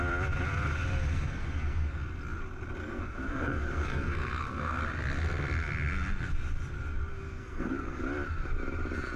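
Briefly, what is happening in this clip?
Honda CR250R's 250cc two-stroke single-cylinder engine at race pace, its pitch rising and falling over and over as it revs up and backs off, with occasional sharp knocks.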